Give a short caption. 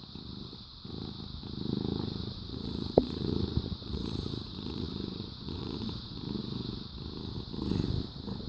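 Tabby cat purring steadily close to the microphone.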